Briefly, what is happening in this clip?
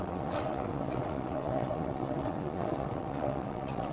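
Subway escalator running: a steady mechanical rumble with a faint hum and a few light clicks.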